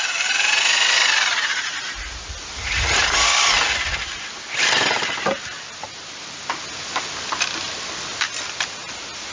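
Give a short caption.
Corded reciprocating saw cutting through a 4x4 wooden post to finish a notch.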